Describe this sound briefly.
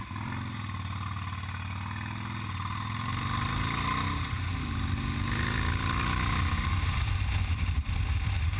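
Cruiser motorcycle engine pulling away from a stop.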